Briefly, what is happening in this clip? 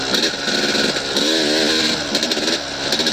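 1998 Yamaha YZ250 two-stroke single-cylinder dirt bike engine, ridden hard: it revs up and down over and over.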